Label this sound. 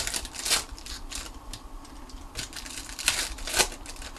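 card pack wrapper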